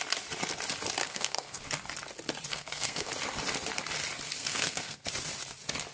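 Christmas wrapping paper being crumpled and pulled apart by hand, a continuous crinkling and crackling with a short break about four and a half seconds in.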